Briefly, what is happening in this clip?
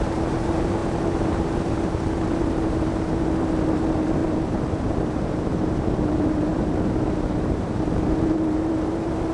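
Wind rushing over an RC hotliner in flight.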